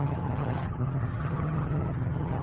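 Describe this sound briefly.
Nitromethane-burning top fuel hydroplane drag boat engine at full power on a pass.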